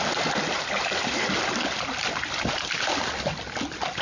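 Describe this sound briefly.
Pool water splashing and sloshing as a dog and two people swim, with a few sharper splashes among steady lapping.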